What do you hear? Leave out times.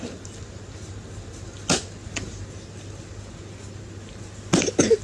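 Fork knocking against a plastic plate as a child eats pasta.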